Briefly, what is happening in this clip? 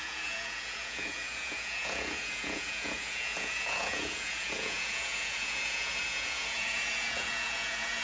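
Electric mixer running steadily with a constant whine, beating cream cheese cheesecake batter.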